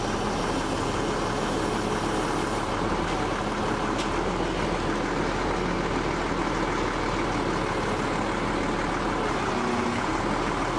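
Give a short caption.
Caterpillar 3306 inline-six turbo diesel engine in a Ford LT9513 crane truck running at a steady, constant speed.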